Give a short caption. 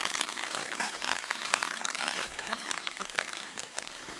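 Rain falling on an open fabric umbrella overhead.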